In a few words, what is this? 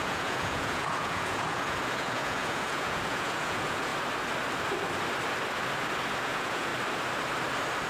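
rain on roof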